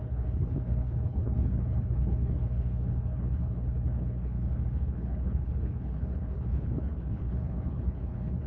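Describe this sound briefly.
Freight train of loaded flatcars rolling past at a steady speed, a continuous low rumble of wheels on the rails.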